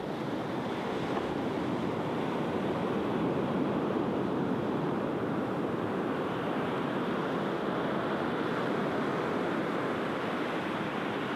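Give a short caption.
Sea surf breaking and washing up a sandy beach.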